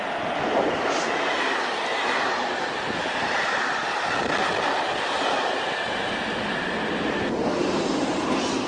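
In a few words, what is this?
train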